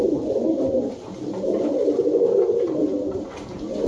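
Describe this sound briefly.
A flock of Alföldi-Körösi tumbler pigeons cooing, many low coos overlapping without a break, with a few short bursts of noise among them.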